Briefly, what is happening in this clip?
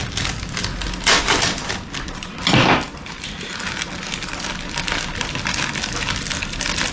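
Plastic bag of flour crinkling and rustling as it is handled and tipped to pour flour into a plastic bowl.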